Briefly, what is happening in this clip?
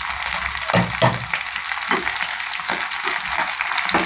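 Halved small onions sizzling in hot oil and ghee with a dried-chilli and curry-leaf tempering.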